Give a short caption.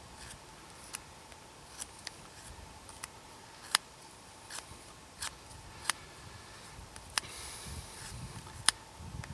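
Knife blade shaving thin curls off a stick of fatwood resting on a wooden stump. A dozen or so sharp, irregularly spaced cutting strokes.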